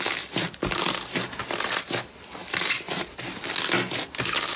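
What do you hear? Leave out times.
Slime pressed and kneaded by hands, popping and crackling as air pockets break. The pops are sparse and quieter over a flat-pressed glitter slime.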